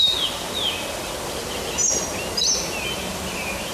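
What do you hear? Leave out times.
Evening songbirds singing.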